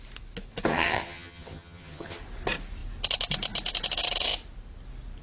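Wind-up kitchen timer dial being turned: a fast, even run of clicks, about ten a second, lasting just over a second, beginning about two and a half seconds in. Before it come a few scattered knocks and a brief rustle.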